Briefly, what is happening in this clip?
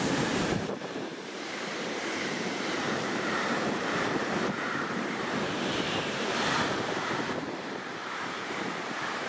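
Freight trains passing through a station: first the steady noise of a freight train going by on a far track.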